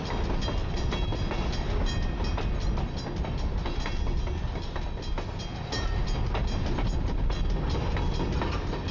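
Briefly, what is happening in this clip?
Freight train of covered hopper cars rolling past at a grade crossing, wheels clacking over the rail joints, while the crossing's teardrop bells ring.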